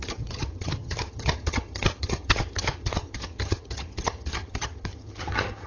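A deck of oracle cards being shuffled by hand: a quick, even run of card clicks, about six a second, with a few soft thuds of the deck in the hands in the first second or so.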